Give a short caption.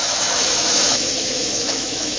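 Hot spring water pouring from an inlet pipe into a metal soaking tub: a steady rushing splash.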